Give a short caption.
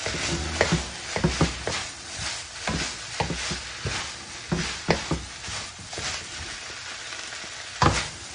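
Shredded turkey sizzling in a frying pan while a wooden spatula stirs it, scraping and knocking against the pan at an irregular pace.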